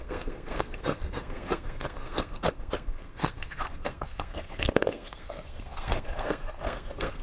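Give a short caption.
Close-miked crunching and chewing of powdery frozen ice coated in matcha powder: a dense run of small, crisp crackles as bites are taken and chewed.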